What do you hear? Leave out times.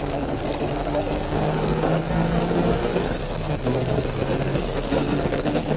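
A Porsche 996's flat-six engine pulling at speed on a track, heard from inside the cabin over steady road and tyre noise. The engine note climbs slightly.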